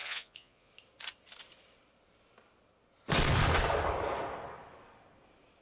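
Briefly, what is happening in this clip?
Metallic rattles and clicks as a rifle is handled and readied.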